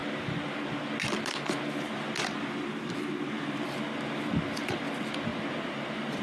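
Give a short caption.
Plastic DVD cases handled and set down on carpet: scattered clicks, taps and scrapes.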